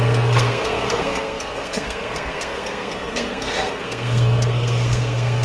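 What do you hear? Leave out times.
Electric countertop oven running, ticking steadily over a low hum.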